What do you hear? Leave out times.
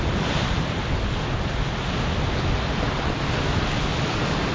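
Wind buffeting the microphone over the wash of waves and a large motor yacht's wake, with the low, steady drone of the yacht's engines underneath.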